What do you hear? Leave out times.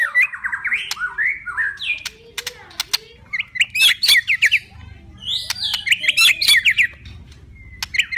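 White-rumped shama singing loudly: bursts of rapid, varied whistled phrases mixed with sharp crackling clicks, separated by short pauses.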